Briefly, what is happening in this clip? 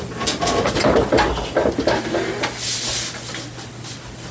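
A sharp knock.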